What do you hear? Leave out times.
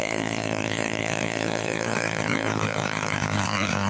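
Several sport quad (ATV) engines running under load on a dune climb, their pitch rising and falling as the riders work the throttle.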